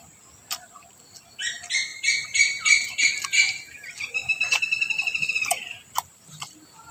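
A songbird singing: a run of repeated clear notes, about four a second, followed by a fast trill that bends up and back down. A few faint clicks sound around it.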